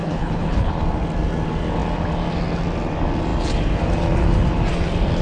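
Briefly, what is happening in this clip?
Boat motor running steadily with a droning hum.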